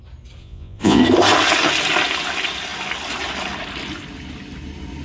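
Project Source Pro-Flush Eco pressure-assist toilet flushing on 0.8 gallons: a sudden loud rush of pressurized water about a second in, fading over the next few seconds into a quieter steady run of water.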